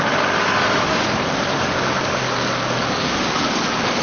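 Street traffic: vehicle engines and road noise running steadily, with a low engine hum that comes up for a couple of seconds in the middle.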